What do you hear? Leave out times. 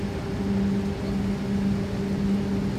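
Boeing 787's Rolls-Royce Trent 1000 engine heard from inside the cabin during start-up.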